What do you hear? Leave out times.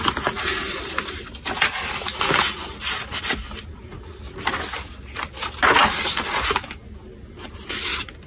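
Paper rustling as the coffee-dyed pages of a handmade junk journal are turned and its cards and tags handled, in repeated swishes with short pauses between them.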